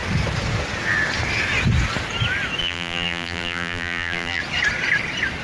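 Small birds chirping: a run of short, quick high chirps through the middle, over faint outdoor background. A soft low thump about one and a half seconds in.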